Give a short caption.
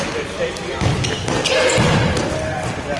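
Futsal game in an echoing gym: the ball thuds a few times off feet and the hard floor.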